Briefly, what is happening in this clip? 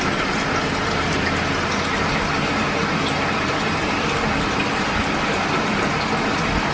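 Steady rushing noise of an electric tower fan running.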